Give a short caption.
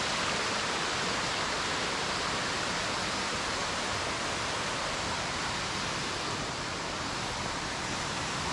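Rushing white water, a steady, even rush of falling or tumbling mountain water with no breaks.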